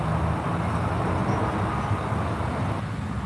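Road traffic: a passing vehicle's low engine rumble over steady outdoor background noise, with a faint thin high whine from about half a second in until near the end.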